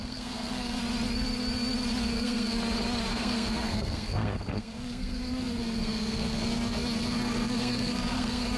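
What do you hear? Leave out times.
3DR Iris+ quadcopter's brushless motors and propellers buzzing steadily in flight, heard from the camera on board, with a thin high whine above the hum.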